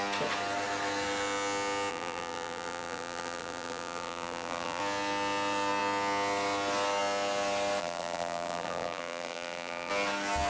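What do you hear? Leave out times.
Corded electric hair clippers buzzing steadily as they shave a man's head down to stubble.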